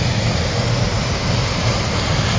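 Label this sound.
waterfall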